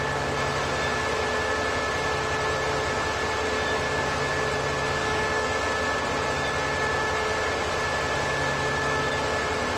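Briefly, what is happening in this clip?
SRT CDA5B1 diesel-electric locomotive idling while standing: a steady mechanical hum with a constant high whine.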